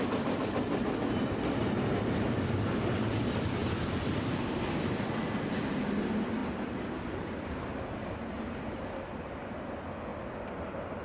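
Double-stack container freight train rolling past, its steel wheels running on the rails in a steady rumble. The noise eases off about six and a half seconds in as the last cars go by, then cuts off suddenly near the end.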